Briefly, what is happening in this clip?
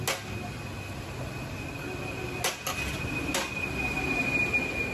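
Metal spatula stirring and scraping fried rice in a large steel wok, with a few sharp clangs of the spatula on the wok, over a steady low rush.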